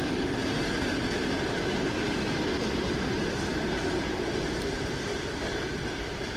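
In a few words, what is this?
passenger train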